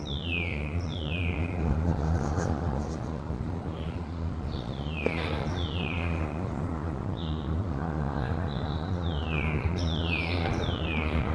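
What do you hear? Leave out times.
A songbird calling repeatedly, each note a short whistle sliding down in pitch, given in quick runs of three or four, over steady outdoor background noise.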